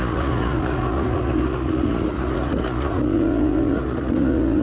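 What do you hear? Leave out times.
Beta Xtrainer 300 two-stroke enduro dirt bike engine heard close up from on board while riding, its revs rising and falling continuously as the rider works the throttle.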